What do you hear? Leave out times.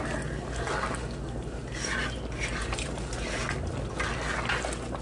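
A plastic spoon stirring thick pepper sauce in an aluminium pot, with scattered light scrapes and knocks against the pot, over a steady low hum.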